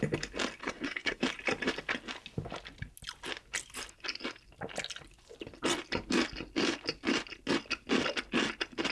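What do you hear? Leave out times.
Crunching and chewing of honey-glazed Kyochon Honey Combo fried chicken, its crisp coating crackling with each bite.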